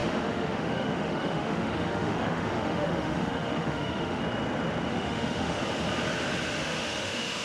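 Heavy construction machinery running in a steady din, with a thin high whine held throughout. A hiss grows louder about halfway through.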